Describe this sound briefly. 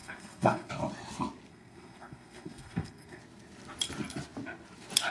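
Two small dogs, a West Highland white terrier and a Westie–schnauzer mix, play-wrestling with short dog noises in bursts.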